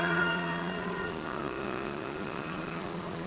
Lithuania, Kavarskas, spring, bells, crows
a walk: funeral bells of local church, holy spring and crows
Lietuva, European Union, 14 April 2013